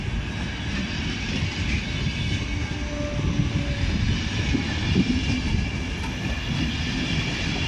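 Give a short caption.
ČD class 380 (Škoda 109E) electric locomotive pulling away with a passenger train.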